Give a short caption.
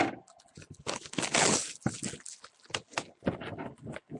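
A trading-card box and its wrapping being handled and opened: a string of crackling, scraping and tearing noises from plastic wrap and cardboard, with sharp clicks.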